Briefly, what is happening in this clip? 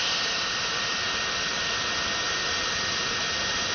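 Rocket engine of the Dawn Aerospace Aurora spaceplane running at full thrust, heard from the onboard camera through the takeoff roll and climb-out.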